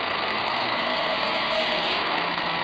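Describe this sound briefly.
CNC bridge saw's disc blade cutting into a turning stone cylinder: a loud, steady mix of motor running and grinding.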